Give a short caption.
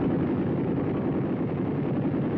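Bell UH-1 Huey helicopter in flight.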